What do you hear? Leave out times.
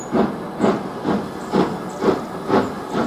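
LMS Black 5 4-6-0 steam locomotive 45212 working hard under load.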